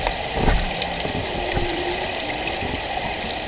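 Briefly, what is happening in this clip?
Muffled underwater ambience picked up by a GoPro in its waterproof housing on the sea floor: a steady low hiss.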